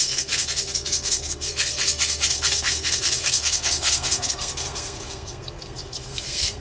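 Sea salt shaken from a round canister into a pot: a rapid, gritty rattle of several shakes a second that stops about six seconds in.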